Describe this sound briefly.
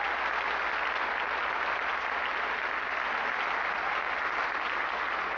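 Audience applauding steadily, a dense even clatter of many hands clapping.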